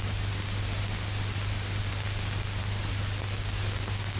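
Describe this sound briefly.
Surface noise of an old film soundtrack: steady hiss and a low hum, with scattered clicks and pops.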